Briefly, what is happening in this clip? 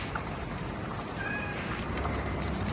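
A cat meowing, muffled behind a closed door: a few short faint cries spread through, from a cat shut out of the room and complaining. Close by, small clicking mouth sounds come from a chihuahua licking and nibbling at a bit of dog cake.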